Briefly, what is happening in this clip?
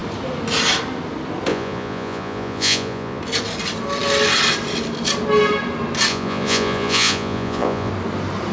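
A steel trowel scraping cement mortar out of a bucket and across the back of a ceramic wall tile, buttering it for setting.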